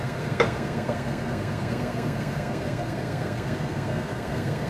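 A metal wok knocking twice against a ceramic bowl as stir-fry is tipped into it, both clinks within the first second, over a steady low hum.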